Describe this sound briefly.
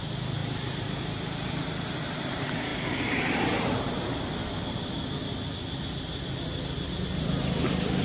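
Motor vehicle engines passing by.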